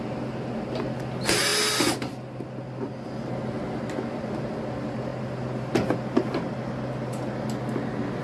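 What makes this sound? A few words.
power drill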